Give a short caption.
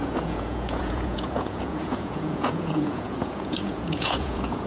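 A person chewing and biting raw shrimp in a spicy seafood salad, heard close up.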